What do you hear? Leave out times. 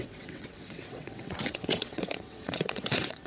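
Plastic candy wrapper crinkling and rustling in irregular bursts as small hands struggle to tear it open.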